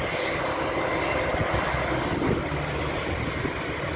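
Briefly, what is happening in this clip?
Jet airliner engines running at taxi power: a steady whine over a broad hum.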